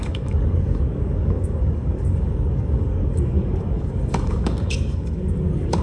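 Steady low hum of an outdoor tennis court, with a few sharp knocks of a tennis ball in the second half as a player serves.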